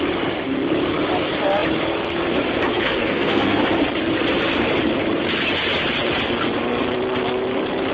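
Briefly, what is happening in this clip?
Car engine heard from inside the cabin, its revs rising and falling as it drives, over steady loud road noise from the tyres on a wet, slushy road.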